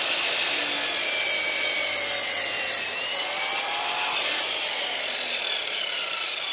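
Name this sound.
mitre saw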